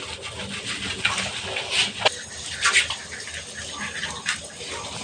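Hands scrubbing a Shih Tzu's wet, soapy coat: faint wet rubbing and squishing, with a few short splashy strokes about one and a half and two and a half seconds in.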